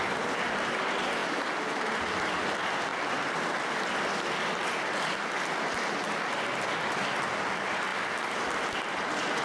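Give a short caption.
Audience applauding steadily and continuously.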